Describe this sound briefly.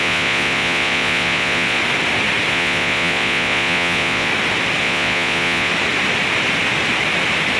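Waterfall cascading down rocky ledges: a loud, steady rush of water.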